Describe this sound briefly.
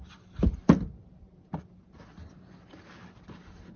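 Small plastic parts being handled: scattered clicks, scrapes and light knocks as a 3D-printed holder and a small flashlight are fitted onto the temple of a pair of glasses.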